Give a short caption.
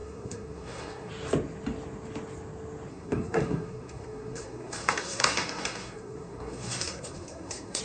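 Hands handling a phone and its packaging.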